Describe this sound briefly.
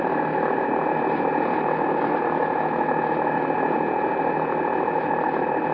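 Electric ultralight's motor whining steadily as it taxis, with a constant rush of noise beneath the whine.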